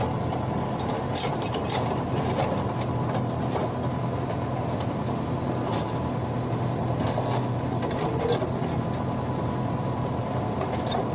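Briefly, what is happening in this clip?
Case 580L backhoe loader's diesel engine running steadily under the work of the backhoe arm digging, with scattered short clanks and knocks from the digging.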